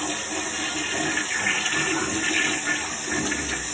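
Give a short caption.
Tank toilet flushing.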